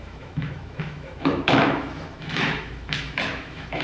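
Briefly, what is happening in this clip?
Handling noises: irregular bumps and rustles, about ten in all, as a small dog shifts and is held and lifted on a rubber-matted grooming table.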